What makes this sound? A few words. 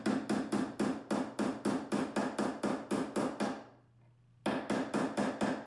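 hammer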